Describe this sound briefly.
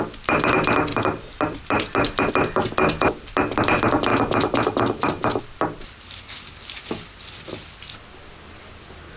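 Ginger and garlic being crushed on a wet stone grinding slab with a hand-held stone roller.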